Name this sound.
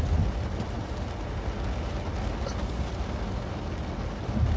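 car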